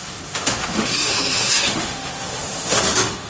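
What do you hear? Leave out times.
Doosan VC400 vertical machining center running under power.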